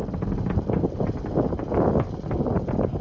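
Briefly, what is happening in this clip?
Distant Falcon 9 rocket's first-stage engines in ascent: a steady deep rumble with ragged crackling.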